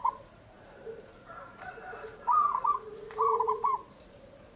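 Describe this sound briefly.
Zebra dove (perkutut) cooing.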